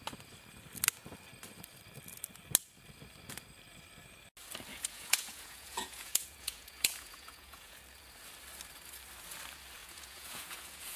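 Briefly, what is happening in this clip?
Dry sticks and twigs being snapped and cut with a knife: a string of sharp cracks at uneven intervals.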